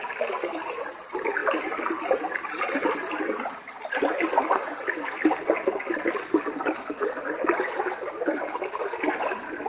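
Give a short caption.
Shallow forest stream running steadily, a continuous rippling water sound without pauses.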